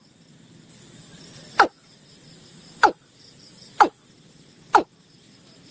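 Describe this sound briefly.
Watercock calling.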